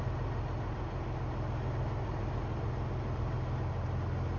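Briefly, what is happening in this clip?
Semi truck's diesel engine running steadily while pulling a loaded flatbed trailer at low speed.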